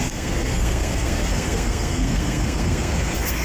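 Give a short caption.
Steady low rumble of outdoor town background noise, like distant traffic, with a few faint clicks.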